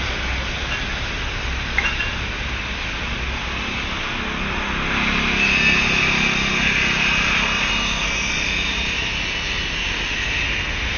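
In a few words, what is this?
ambient noise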